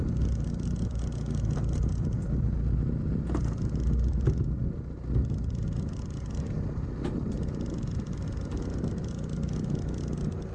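A small boat's outboard motor running steadily while trolling, with a few light clicks and knocks through the middle.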